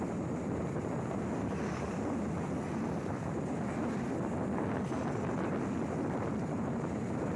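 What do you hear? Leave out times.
Wind buffeting the microphone over steady engine and road noise, recorded from a moving vehicle in traffic behind a bus.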